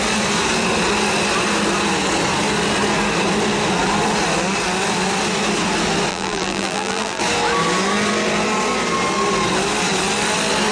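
Several gasoline chainsaws revving over and over, their engine pitches overlapping and rising and falling.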